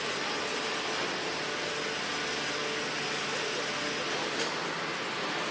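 QTM6-25 mobile egg-laying concrete block machine running, its electric motors giving a steady mechanical hum with a faint held tone.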